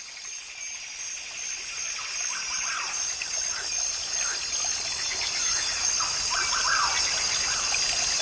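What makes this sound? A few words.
rainforest ambience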